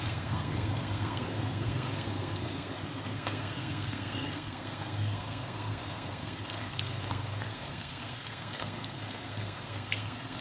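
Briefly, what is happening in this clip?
Onion bhajis (gram-flour batter fritters) deep-frying in hot oil in a steel kadhai: a steady sizzle, with a few sharp clicks of a slotted steel spoon against the pan.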